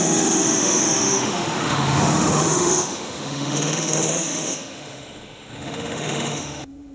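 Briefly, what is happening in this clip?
Kamaz rally truck's diesel engine working hard as the truck drives past over rough desert ground, the engine note rising and falling in several surges with gritty hiss from the tyres and spray.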